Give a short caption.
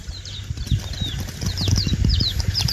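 Small birds chirping in many quick, high, falling notes, over irregular low thumps and rumble.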